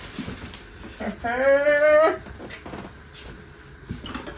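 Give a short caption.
Light clinks and knocks of dishes and kitchen items being handled on a counter.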